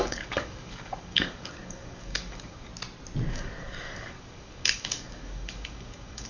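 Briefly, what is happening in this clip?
Eating Dungeness crab: soft chewing, with scattered small crackles and clicks of crab shell being broken and meat picked from it by hand. A few louder cracks stand out.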